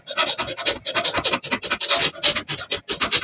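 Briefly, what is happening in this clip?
Hand file rasping on leaf-spring steel in repeated push strokes.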